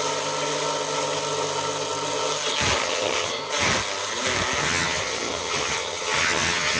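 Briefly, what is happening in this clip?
Homemade corn-stalk shredder running: an electric motor spins a scythe-blade cutter inside a sheet-steel housing with a steady hum.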